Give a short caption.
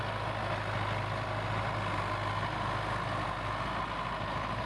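Belarus MTZ-82 tractor's four-cylinder diesel engine running steadily under load while pulling a plough through frozen ground.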